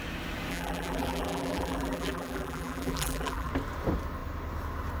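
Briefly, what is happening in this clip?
BMW 435d convertible's power-operated folding hard top opening.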